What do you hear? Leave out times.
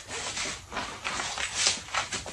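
Green plastic screw-on lid being twisted onto a plastic jug filled with dry powder mix: a string of faint, short, irregular scraping rasps.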